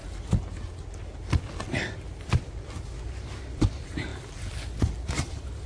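Shovel blade chopping into soil: five or six sharp strikes, roughly one a second, as a hole is dug.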